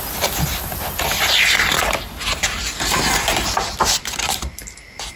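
Paper rustling and brushing as a picture book's page is turned, with a few light taps and clicks from handling the book.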